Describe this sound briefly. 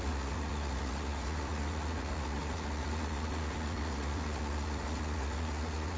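Engine of an oil well service rig running at a steady speed, a loud low drone.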